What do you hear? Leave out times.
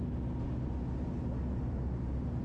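Fishing charter boat's engines running steadily under way at speed, with a thin steady whine over the drone, water rushing past the hull and wind on the microphone.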